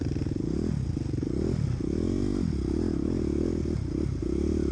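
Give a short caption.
Dirt bike engine running continuously under the rider, its pitch rising and falling with the throttle while riding off-road.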